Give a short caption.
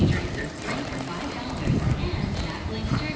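Hoofbeats of a young Quarter Horse filly cantering on soft arena dirt, dull irregular thuds that are loudest as she passes close. A radio talks quietly underneath.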